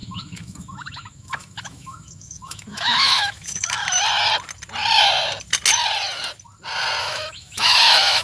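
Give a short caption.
Grass and leaves rustling and a wire-mesh cage trap rattling as it is handled. There are scattered clicks.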